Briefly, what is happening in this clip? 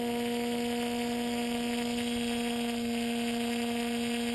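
RC model plane's motor and propeller droning at a steady pitch, heard from a camera on board the plane, with rushing air noise over it.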